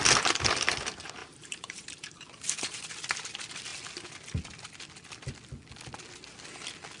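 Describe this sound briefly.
Cosmetics being handled at a counter: several bursts of rustling and crinkling from makeup pouches and packaging, with small clicks and taps of containers between them.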